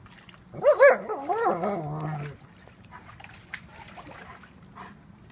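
German Shepherd dog giving an excited whining yelp about a second in, wavering up and down in pitch and dropping low as it ends after about a second and a half, followed by a few faint clicks.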